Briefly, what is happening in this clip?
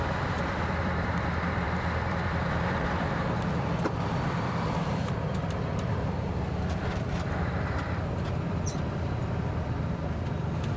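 Scania V8 diesel truck engine pulling under way, heard from inside the cab.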